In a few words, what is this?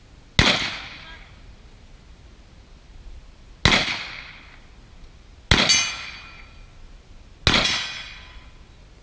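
gunshot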